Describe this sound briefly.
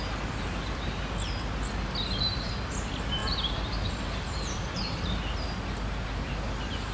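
Park ambience: many small birds chirping and twittering in quick short calls throughout, over a steady low background rumble.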